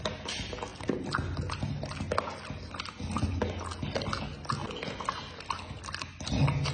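Pit bull chewing a mouthful of fruit, with wet mouth clicks and lip smacking.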